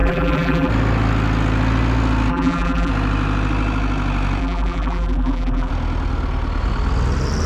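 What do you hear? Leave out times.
Diesel engines of Case International tractors running under changing load as they buckrake cut grass on a silage clamp.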